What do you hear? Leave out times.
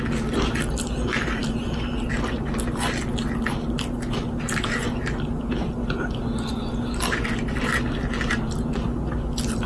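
Close-up eating sounds of ridged potato chips: quiet chewing broken by scattered crisp crunches.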